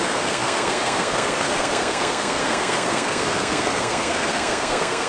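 Small forest stream rushing over boulders in little cascades: a steady, unbroken rush of white water.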